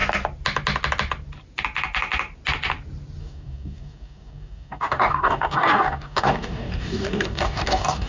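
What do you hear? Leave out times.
Typing on a VGN V87 Pro mechanical keyboard.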